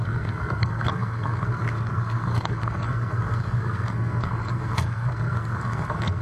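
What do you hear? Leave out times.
Dishwasher running mid-wash, heard from inside the tub: the wash pump hums steadily while water sprays and splashes over the dishes, with scattered sharp ticks of droplets striking.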